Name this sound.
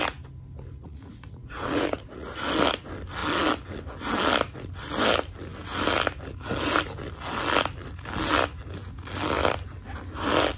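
chewing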